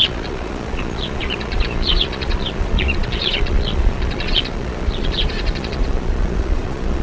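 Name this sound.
sparrow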